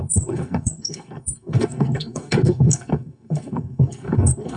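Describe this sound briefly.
Wind-up gramophone being handled: irregular knocks, scrapes and small high squeaks as the record and the winding crank are touched and moved.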